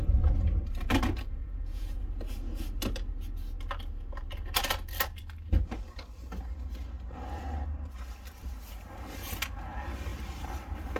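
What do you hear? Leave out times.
Low, steady rumble of a Honda Element's four-cylinder engine and road noise, heard from inside the cab while driving.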